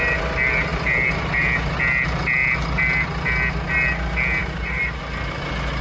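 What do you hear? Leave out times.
JCB 3DX backhoe loader's diesel engine running steadily.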